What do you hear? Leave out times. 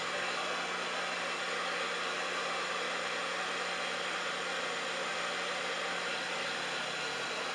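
Handheld hair dryer running without a break, drying long wet hair: a steady rush of air over a constant low motor hum.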